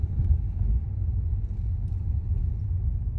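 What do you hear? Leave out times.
Car driving slowly along a city street, heard from inside the cabin: a steady low rumble of engine and road noise.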